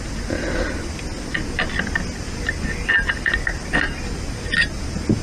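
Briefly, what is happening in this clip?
Scattered light metallic clicks and taps of steel gearbox parts, a toothed quadrant and a thin rod, being handled and fitted into an aluminium gearbox cover.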